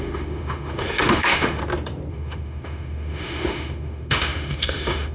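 Clicks and clacks of a laptop's bottom cover being lifted off and handled: a quick cluster of sharp clicks about a second in, a soft rustle, then a few more clicks near the end.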